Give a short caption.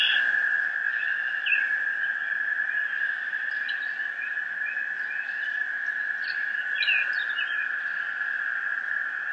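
Recorded soundscape.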